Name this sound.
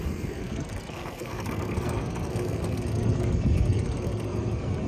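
wind and river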